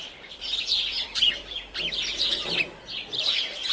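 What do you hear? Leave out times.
A flock of sheep and goats on the move: a few bleats rise now and then over a constant dense, high chirping and clicking chatter.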